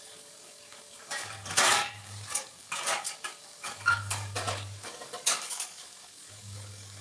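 Steel kitchen utensils clinking and clattering: a spoon and stainless-steel dishes knocked together, with a run of sharp clinks through the middle seconds. A low hum starts and stops several times underneath.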